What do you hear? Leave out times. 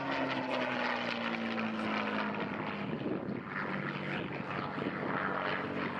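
P-51D Mustang's Packard Merlin V-12 engine running at display power as the fighter flies past.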